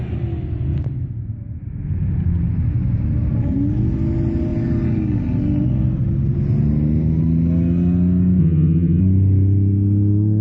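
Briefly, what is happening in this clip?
Car engines accelerating hard as they pass one after another, each rising in pitch through a gear and dropping sharply at the change, over a steady low exhaust rumble.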